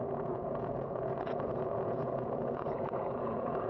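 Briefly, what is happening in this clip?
Bicycle rolling across cracked asphalt: a steady rush of wind and tyre noise, broken by scattered sharp clicks and rattles.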